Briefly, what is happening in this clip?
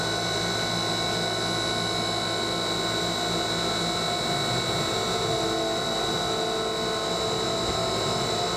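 CNC mill's old BLDC spindle driving an end mill through 6061 aluminum under flood coolant: a steady high whine with the noise of the cut, holding even throughout.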